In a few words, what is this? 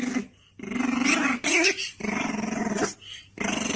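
dog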